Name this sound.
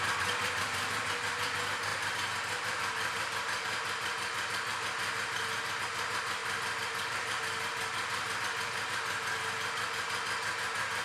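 motorcycle engine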